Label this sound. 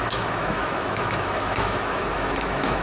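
screwdriver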